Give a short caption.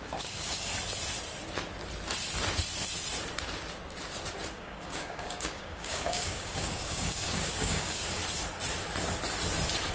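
Clear plastic sheeting rustling and crinkling as a raccoon dog noses and paws through it, in irregular flurries with brief lulls.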